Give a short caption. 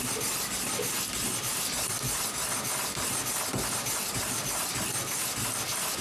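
Steel cutter of a Stanley 71 router plane being honed by hand on a sharpening stone: a steady gritty scraping of steel rubbed back and forth across the stone.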